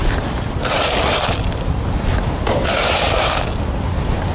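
Dry 2 mm fish-feed pellets rattling as handfuls are scooped from a plastic bait tray and thrown out as loose feed, in two short rustling bursts about a second in and about three seconds in.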